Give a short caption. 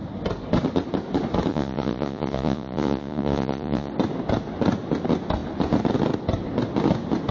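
Fireworks display: aerial shells bursting overhead in a rapid, continuous barrage of bangs and crackles.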